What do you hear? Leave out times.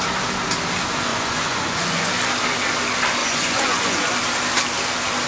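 Chive cakes deep-frying in hot oil: a steady sizzle, with a faint steady hum underneath.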